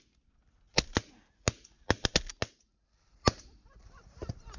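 A volley of shotgun shots from several hunters firing at snow geese: about eight sharp blasts, four of them in quick succession near the middle.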